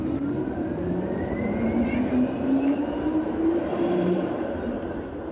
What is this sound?
Sound effects > Vehicles
20tram toleaveintown
A tram is leaving the tramstop and speeding up. Recorded in Tampere on a samsubg phone.